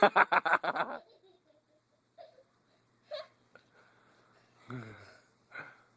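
A person laughing: a loud burst of about eight quick ha's in the first second, then a few short, quieter voice sounds.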